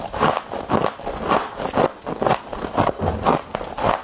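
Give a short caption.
Someone biting and chewing packed deep-freezer frost.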